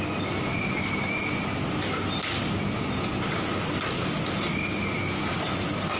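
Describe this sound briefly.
Animal carcass shredder running: a loud, steady mechanical drone with a held high whine, broken by scattered sharp cracks and knocks.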